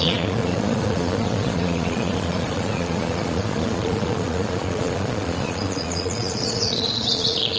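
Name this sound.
bird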